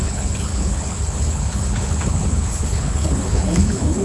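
Insects trilling steadily in one continuous high drone, over a low outdoor rumble.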